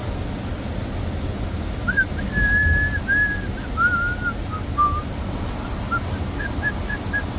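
A person whistling a short wavering tune, then a run of short separate notes near the end, over the steady low rumble of a vehicle cab on the road.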